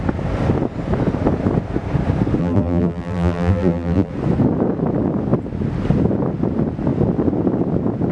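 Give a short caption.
Wind buffeting the microphone on the open deck of a moving ferry, gusting unevenly, with the low running of the ship beneath it.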